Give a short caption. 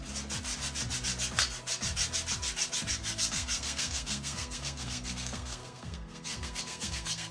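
Sandpaper rubbed back and forth by hand along the cut edge of a piece of vegetable-tanned leather, sanding the edge smooth.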